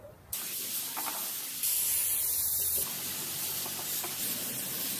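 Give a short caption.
A compressed-air spray gun hissing steadily.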